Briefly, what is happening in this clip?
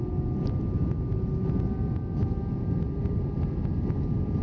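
Airbus A320 cabin noise heard inside the cabin over the wing during the descent: a steady rush of air and engine drone.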